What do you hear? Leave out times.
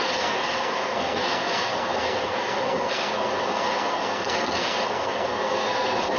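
City tram running along street rails, heard from on board.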